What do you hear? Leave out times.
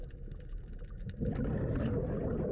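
Scuba regulator breathing heard underwater.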